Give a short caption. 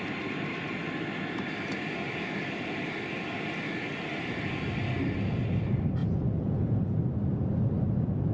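Water running from an airliner lavatory tap into the small basin over a steady hiss.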